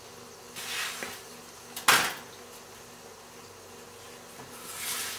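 A slotted spatula scraping across a flat griddle pan as it slides under a roti, twice. Between the scrapes comes one sharp clank of the spatula against the pan, the loudest sound. A steady faint hum runs underneath.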